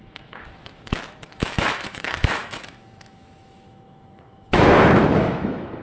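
Firecrackers going off: a string of sharp crackling pops for about two seconds, then, after a short lull, one loud blast about four and a half seconds in that trails off in a hiss over a second and a half.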